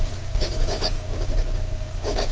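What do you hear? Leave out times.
Fountain pen with an extra-fine, stiff, gold-plated steel nib scratching across notebook paper in quick cursive handwriting, many short strokes one after another. The nib has a slight scratch to it.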